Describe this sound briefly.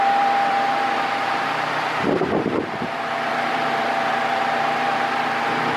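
Mondial Maxi Power 40 cm 140 W electric fan running while oscillating.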